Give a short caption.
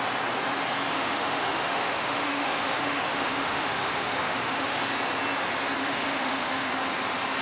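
Large multirotor camera drone hovering, its propellers giving a steady hum that wavers slightly in pitch, over a steady rush of river water.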